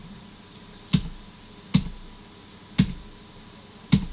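Four single computer-keyboard keystrokes, sharp clicks about a second apart: the Enter key accepting default answers at successive OpenBSD installer prompts.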